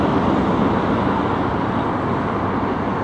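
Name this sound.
traffic noise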